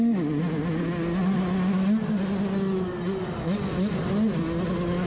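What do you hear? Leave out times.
A 125-class motocross bike's engine racing at high revs, its pitch climbing and dropping over and over as the rider accelerates and rolls off around the track.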